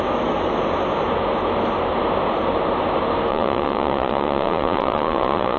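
Steady, even mechanical noise with a faint hum running through it, unbroken throughout.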